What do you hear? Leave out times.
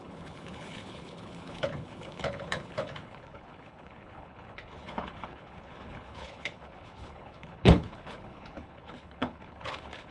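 Scrambled eggs cooking in a metal pan on a camp stove, a steady hiss.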